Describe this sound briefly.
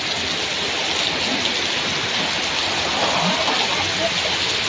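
Heavy rain pouring onto a street and pavement: a dense, steady hiss.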